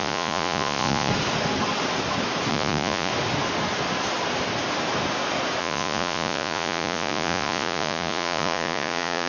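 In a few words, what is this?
boat wake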